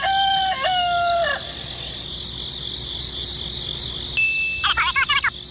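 A rooster crows once, a single call of about a second and a half that falls in pitch at the end. Near the end, fast, high chirping calls start up. A steady high hiss runs underneath.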